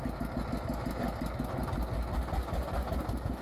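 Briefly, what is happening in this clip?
Chinese single-cylinder diesel engine of a Vietnamese three-wheeled công nông dump truck running with a fast, even knock.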